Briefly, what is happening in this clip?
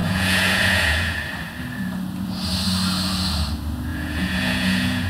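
A woman's heavy, audible breathing into the microphone during a Pilates leg lift.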